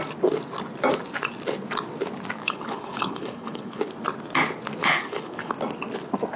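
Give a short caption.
Close-miked eating sounds: a person chewing mouthfuls of cockle bibimbap.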